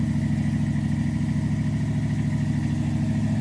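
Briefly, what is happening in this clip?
Lifted pickup truck's engine idling steadily.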